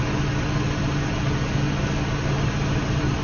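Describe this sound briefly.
Tractor engine running at a steady drone, heard from inside the closed cab.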